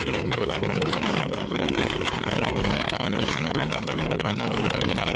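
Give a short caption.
Loud, steady wind rushing and buffeting over the microphone of a camera on a bicycle riding at speed.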